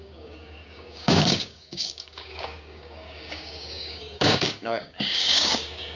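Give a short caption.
Plastic water bottle being flipped and landing on a hard surface again and again.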